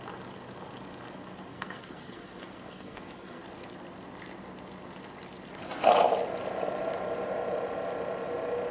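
Keurig coffee brewer pouring a thin stream of hot water into a paper-filtered coffee basket over a glass mug, a steady trickle. About six seconds in, a sudden loud gurgling burst, and then the brewer runs on with a steady humming whine as the brew cycle ends and the stream thins.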